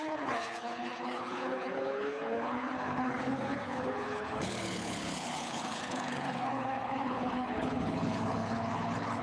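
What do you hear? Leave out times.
Open-cockpit sports-prototype race cars running hard past on a circuit, engines revving up and down through gear changes.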